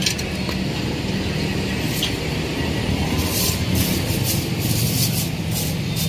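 Metal tongs clicking and clinking against a stainless wire draining rack as fried duck pieces are moved on it, a run of sharp clicks in the second half. A steady low rumble sits underneath.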